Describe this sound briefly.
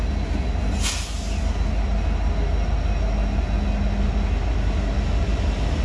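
Norfolk Southern freight trains passing close by: a steady deep rumble from the diesel locomotives and the rolling cars, with wheels clacking over the rails.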